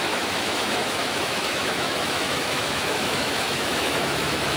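Steady rain falling, a dense, even hiss. A low hum joins near the end.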